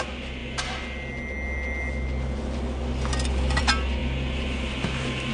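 Shovels digging into a grave, with a few sharp metallic clinks as the blades strike earth and stone, over a low steady hum.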